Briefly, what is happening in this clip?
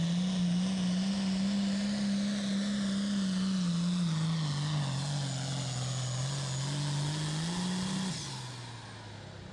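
Turbocharged diesel engine of a John Deere Limited Pro Stock pulling tractor. It runs high at the line.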